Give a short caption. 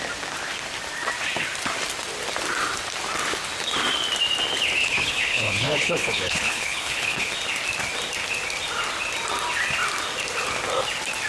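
Outdoor crackling patter.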